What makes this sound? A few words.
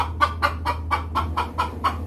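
chicken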